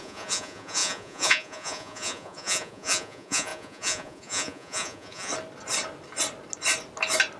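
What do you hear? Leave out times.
A hand tool turning a threaded part on a 30-year-old mountain bike frame.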